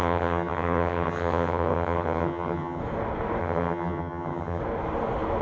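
The fat tyres of a Surly Moonlander fat bike humming steadily on asphalt at riding speed, mixed with wind rush over the camera microphone.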